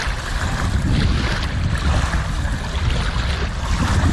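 Wind buffeting the microphone in a loud, uneven rumble, with small waves lapping in shallow water.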